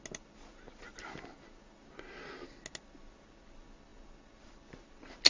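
Computer mouse clicking: two quick double clicks, then one louder single click near the end, against a faint room background.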